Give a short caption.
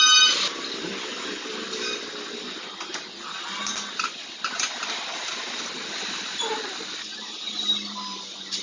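Scattered light metallic clicks and clinks of hand tools and parts on a Royal Enfield Bullet's crankcase as it is being stripped.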